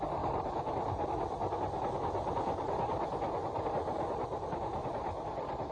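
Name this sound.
rushing noise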